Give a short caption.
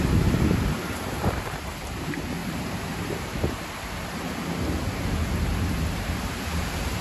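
Heavy downpour of rain pouring steadily in a thunderstorm.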